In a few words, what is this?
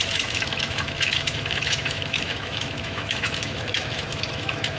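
frying egg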